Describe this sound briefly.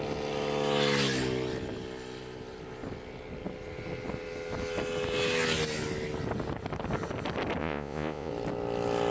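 Monkey-style mini motorcycles riding past one after another, each engine note dropping in pitch as it goes by.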